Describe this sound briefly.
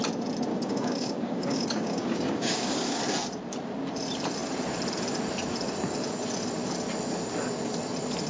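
Large big-game trolling reel being cranked against a fish, its gears and ratchet clicking, over the steady running noise of the boat and the sea.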